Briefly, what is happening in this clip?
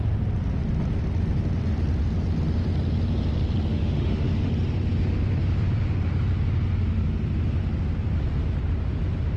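Motorcycle engine running steadily under way, a low even hum with wind noise over it.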